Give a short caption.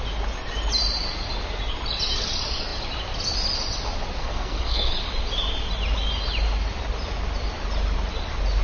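Songbirds chirping in many short, quick calls that fall in pitch, over a steady hiss of distant running water.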